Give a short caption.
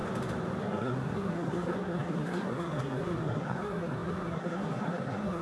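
Steady engine and road noise heard from inside a moving city bus, with a few faint rattles and clicks.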